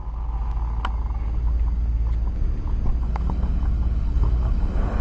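Horse trotting through snow under a rider: soft, scattered hoofbeat clicks that grow denser and louder near the end, over a steady low rumble.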